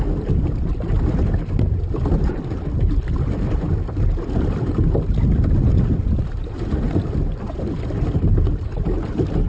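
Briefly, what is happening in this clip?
Water sloshing and splashing around a kayak as it is paddled, uneven in level.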